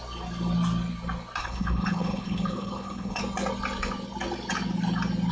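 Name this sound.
clicking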